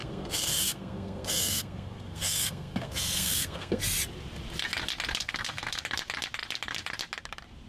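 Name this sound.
spray paint can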